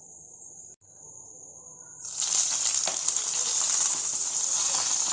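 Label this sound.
sizzling oil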